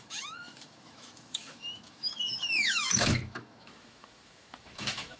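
A door creaking on its hinges in falling squeaks, then shutting with a loud thud about two and a half seconds in.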